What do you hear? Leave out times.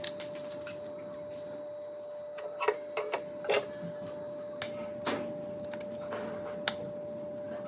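Scattered light clicks and knocks of wooden blocks, fibreboard plates and steel pins being handled and fitted together by hand.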